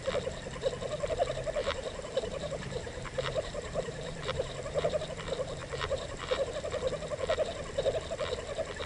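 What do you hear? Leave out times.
Underwater sound picked up by a towed Water Wolf HD camera trolled behind a crankbait: a steady, rapidly warbling hum with light clicks scattered through it and a faint steady high whine.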